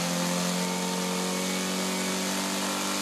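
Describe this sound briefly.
Saito 200 twin-cylinder four-stroke model aircraft engine on its first run.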